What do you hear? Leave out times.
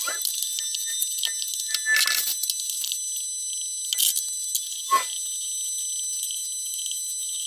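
Scattered knocks and clunks of a long wooden board being handled and set into a woodworking bench vise.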